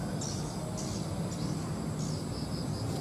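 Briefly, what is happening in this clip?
Insects keep up a steady high-pitched drone.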